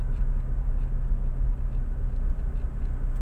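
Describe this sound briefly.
Steady low engine and road rumble of a car driving slowly on a city street, heard from inside the cabin.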